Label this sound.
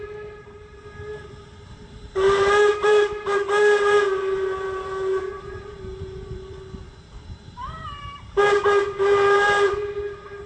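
steam whistle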